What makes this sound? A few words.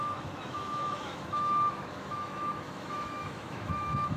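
reversing alarm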